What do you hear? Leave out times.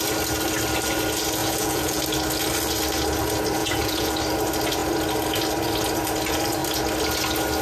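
Eggs frying in a nonstick pan on an induction cooktop, over a steady hum from the cooktop.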